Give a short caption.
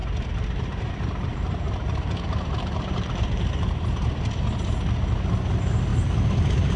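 Class 50 diesel-electric locomotive 50008, with its English Electric 16-cylinder engine, departing under power and approaching, with a steady deep engine note and a faint high whine that rises slowly in pitch.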